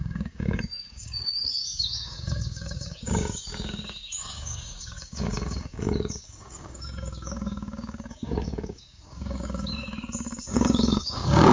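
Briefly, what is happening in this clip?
Leopard roaring and growling in a long series of short, rough calls.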